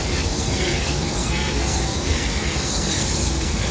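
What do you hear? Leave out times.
Insects trilling steadily in the forest, a dense high-pitched chorus that runs on without a break, over a low steady rumble.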